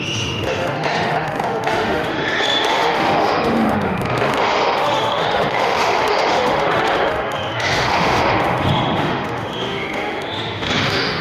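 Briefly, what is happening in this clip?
Squash rally: the ball thudding against the court walls and being struck by rackets, repeated impacts at an irregular pace, with people talking in the background.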